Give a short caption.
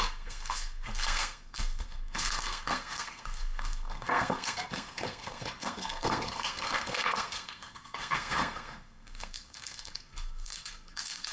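Hockey card packs being torn open by hand: the wrappers tear and crinkle in irregular bursts, with cards rustling and clicking as they are handled.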